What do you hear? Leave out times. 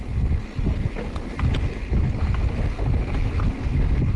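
Wind noise on the microphone of a helmet camera on a moving mountain bike, over tyres rolling on a wet dirt singletrack, with frequent small knocks and rattles from the 2021 Giant Trance X 29 full-suspension bike over the bumps.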